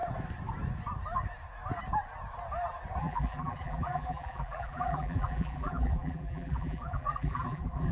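A large flock of snow geese calling, a continuous chorus of short, overlapping high honks, over a steady low rumble.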